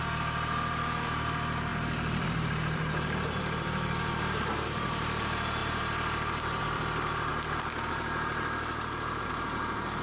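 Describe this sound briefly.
Kubota B2261 compact tractor's three-cylinder diesel engine running steadily under load while the front loader digs.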